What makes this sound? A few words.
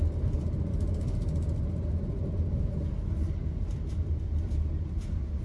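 vehicle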